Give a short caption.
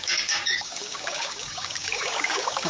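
Shallow muddy water splashing and trickling as hands feel around inside a bamboo fish-cover basket, searching for fish.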